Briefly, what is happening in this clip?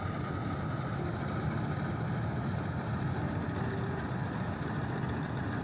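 Balkar combine harvester running steadily as it cuts and threshes rice: its engine and threshing machinery make a dense, continuous mechanical noise with a steady high whine over it.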